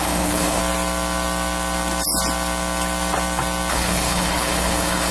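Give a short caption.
Steady electrical mains hum with a buzz of many overtones, carried on the sound system's feed.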